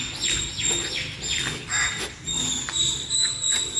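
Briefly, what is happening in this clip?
Birds chirping.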